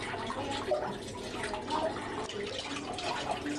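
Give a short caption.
Water running and splashing steadily in a turtle tank, with a bubbling, gurgling texture.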